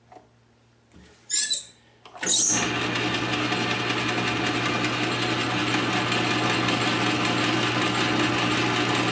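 South Bend 13-inch lathe switched on about two seconds in and running steadily with a constant hum and the whir of its drive and gearing, the tailstock ram turning in the chuck for a light skim cut. A brief scrape or click comes just before it starts.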